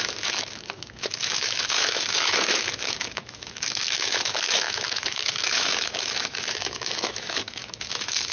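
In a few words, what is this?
card pack wrappers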